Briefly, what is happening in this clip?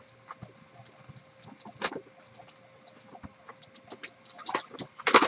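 A cardboard trading-card hobby box being opened by hand: scattered taps, clicks and scrapes as the lid comes off and the inner box is worked open.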